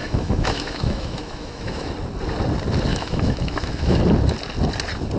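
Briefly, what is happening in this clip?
Wind buffeting the microphone of a point-of-view camera on a mountain bike descending a dirt trail at speed, over the rumble of knobby tyres on dirt, with scattered clicks and rattles from the bike over bumps.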